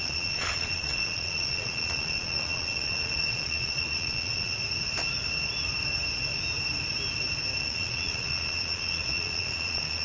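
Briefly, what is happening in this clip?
Steady high-pitched drone of insects, unbroken throughout, over a constant low rumble.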